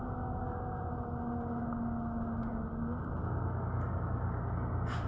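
Steady running rumble heard from inside a moving vehicle, with a faint steady tone that stops about halfway through and a low hum after it. A short knock comes near the end.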